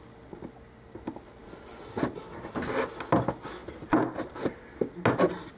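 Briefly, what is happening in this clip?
Hands and a small setting tool working against a foam-core room box as grommets are pushed into tape wire.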